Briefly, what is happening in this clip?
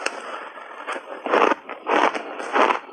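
Crunchy shaved ice dusted with matcha and milk powder being bitten and chewed: rapid, rhythmic crunches.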